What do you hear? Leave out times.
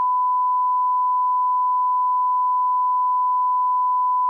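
Continuous 1 kHz sine-wave test tone, one steady pitch at constant level, with no break. It is the reference line-up tone that goes with a television test card.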